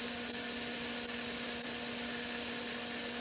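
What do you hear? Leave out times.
Abene milling machine running a 1-inch fine roughing end mill through a metal block on a 100-thou roughing pass.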